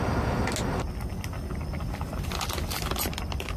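Plastic bag crinkling as sliced rice cakes are tipped out of it into a simmering stew, with a scatter of sharp clicks and ticks, busiest in the second half.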